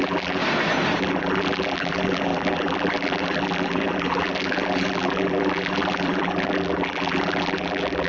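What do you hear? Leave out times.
Freight train of covered hoppers and gondolas rolling past close by: steady noise of steel wheels on rail, with a regular clickety-clack as the wheels cross rail joints.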